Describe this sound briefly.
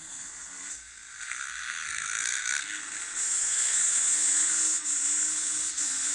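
Dirt bike engines buzzing at high revs, the pitch rising and falling as the throttle opens and closes.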